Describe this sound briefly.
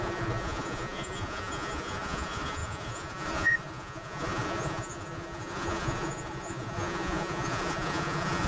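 Bus engine running and road noise heard from inside the cabin.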